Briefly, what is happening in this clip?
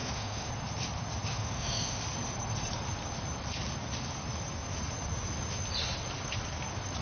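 Steady high-pitched drone of an insect chorus, with scattered crackles and scratches of dry leaf litter as dogs dig and nose through it.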